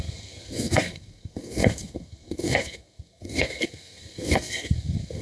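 Kitchen knife slicing a peeled potato into rounds on a wooden cutting board: six sharp knocks of the blade reaching the board, about one a second, each with a short soft cut just before it.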